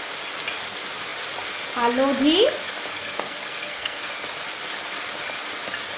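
Mixed vegetables (eggplant, radish, potato, cabbage) frying in hot oil in a wok, a steady, even sizzle, with a wooden spatula working through them.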